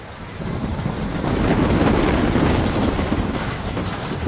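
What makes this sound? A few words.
roller coaster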